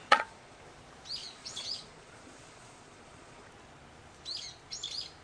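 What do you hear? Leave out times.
A quick run of sharp clinks and knocks as the wire-hung smoked chicken legs are handled at the mouth of a clay jar smoker.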